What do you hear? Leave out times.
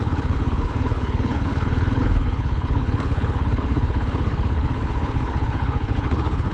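Dirt bike engine running steadily while the bike is ridden off-road.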